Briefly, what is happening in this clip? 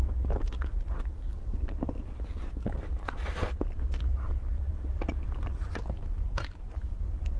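Close-up mouth sounds of someone eating a chocolate-shaving-coated cream cake: biting and chewing, with crunching and many short wet clicks and smacks scattered throughout, over a steady low hum.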